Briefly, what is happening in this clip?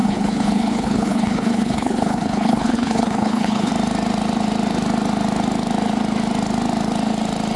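Bolens 1050 garden tractor's 10 hp engine running steadily after being started, running good.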